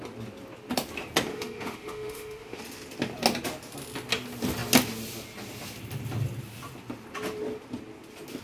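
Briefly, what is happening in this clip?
Irregular clicks, taps and knocks of hands and tools handling the plastic and metal parts of an LED TV as it is taken apart.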